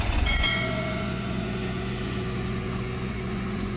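Swaraj 744 FE tractor's diesel engine running, loud and heavy at first, then changing abruptly about half a second in to a steadier, somewhat quieter running. A brief ringing tone sounds at the change.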